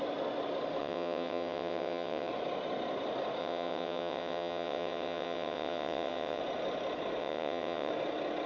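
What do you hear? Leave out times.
Scale radio-controlled Scania truck running with its sound module playing a diesel engine.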